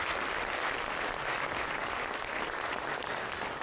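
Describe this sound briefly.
Audience applause.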